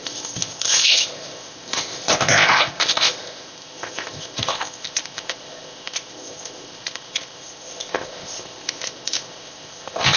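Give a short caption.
Scattered sharp clicks, taps and short clatters of small metal tools and parts handled on a workbench while a spring-loaded desoldering pump clears solder from a circuit board's through-holes.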